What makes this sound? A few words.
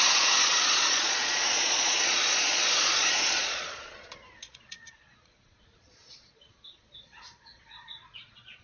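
hair dryer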